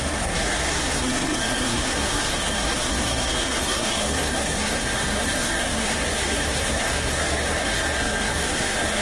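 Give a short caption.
c2c Class 357 Electrostar electric train standing at the platform, its onboard equipment giving off a steady hum and whine with a few held tones.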